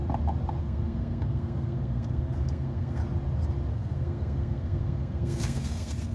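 An engine idling steadily in the background, with a short burst of hiss about five and a half seconds in.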